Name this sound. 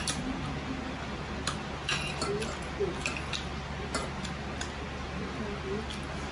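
cutlery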